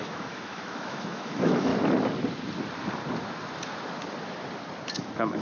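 Wind buffeting the microphone over the wash of small surf, swelling briefly about one and a half seconds in.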